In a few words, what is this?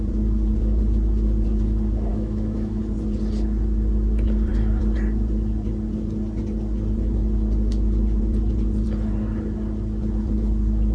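hum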